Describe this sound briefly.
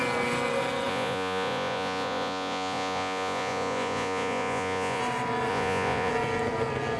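Outboard engines of racing boats running at full speed in a steady, high-pitched drone.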